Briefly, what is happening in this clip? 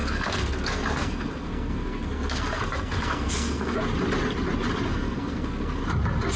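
Peterbilt 320 garbage truck with a Scorpion body, its diesel engine running steadily at low speed.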